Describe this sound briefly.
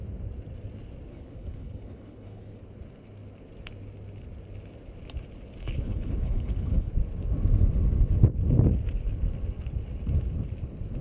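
Mountain bike riding on a dirt singletrack, heard from a camera on the bike or rider: steady rolling and trail noise with a low hum, and wind buffeting the microphone.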